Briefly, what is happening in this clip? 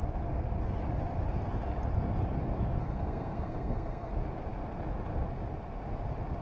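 Steady wind rush on the microphone and road rumble from a bicycle being ridden.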